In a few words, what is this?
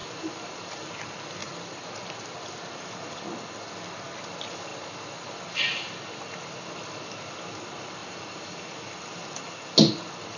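water tap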